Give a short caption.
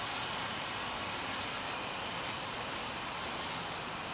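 Electric 450-size RC helicopter (EXI-450) hovering low: a steady high whine from the motor and gears over the whoosh of the rotor blades, its pitch rising and falling as the throttle changes.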